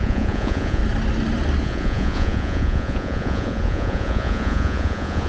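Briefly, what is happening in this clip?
Steady city street traffic: road vehicles running past with a constant low rumble.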